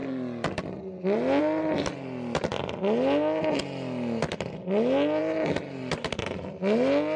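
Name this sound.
car exhaust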